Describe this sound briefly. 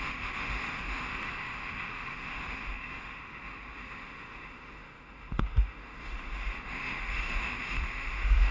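Wind buffeting a helmet-mounted camera during a fast downhill mountain-bike descent: a steady rushing hiss with gusty low rumble.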